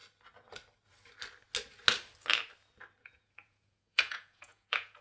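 Hollow plastic planet halves being worked and snapped off a plastic sprue frame: a string of irregular clicks and snaps, with sharper ones about two seconds in and again near the end.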